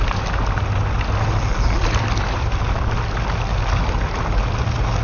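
Steady outdoor noise with a low, fluctuating rumble like wind on the microphone, and a few faint clicks.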